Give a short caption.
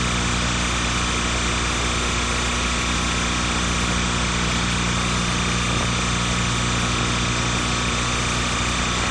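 Steady electrical hum with hiss, unchanging throughout and with no sounds from the scene: the noise of a soundtrack-less transfer of silent film footage.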